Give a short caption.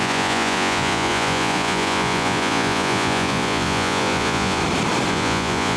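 Surf washing in and out over the shallows at the shoreline, a steady rush of water with wind on the microphone.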